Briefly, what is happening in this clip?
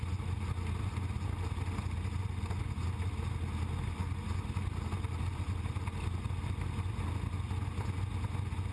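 Sprint car's V8 engine heard onboard from the cockpit, running at a steady speed.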